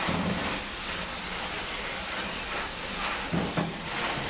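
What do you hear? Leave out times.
Garden hose spray nozzle hissing steadily as its jet of water rinses a cast iron BBQ burner and splashes into a steel wheelbarrow, washing off the molasses-and-water rust remover after its soak.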